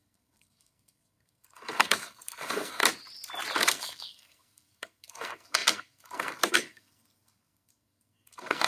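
A dog pawing and digging at the water of a small pool, splashing and sloshing in three bouts of a second or two each.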